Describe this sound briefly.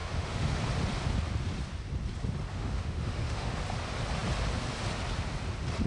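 Small waves washing up a sandy beach and drawing back.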